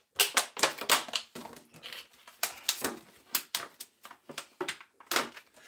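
Gloves being pulled on and worked onto the hands: an uneven run of sharp rustles, crackles and snaps, several a second.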